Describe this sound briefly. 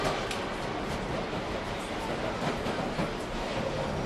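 Interior noise of a London Underground train carriage in motion: a steady loud rumble of the running train with scattered clicks and clatter from the wheels on the track.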